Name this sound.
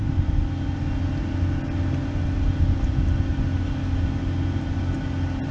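diesel engine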